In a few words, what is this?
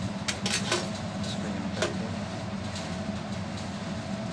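computer case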